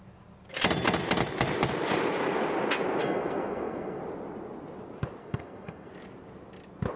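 Mk 19 40mm automatic grenade launcher firing one burst of about eight rounds at a slow, even rate of roughly six shots a second, starting about half a second in. A long rolling echo fades after the burst, broken by a few single distant reports.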